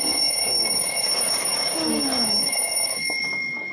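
A bell-like ringing of several steady high tones, which stops a little over three seconds in and rings away over the next second.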